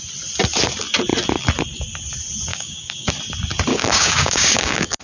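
Irregular clicks and knocks of hands handling catch and tackle on a wooden boat, then about a second of dense rustling near the end. A steady high insect drone sounds in the background.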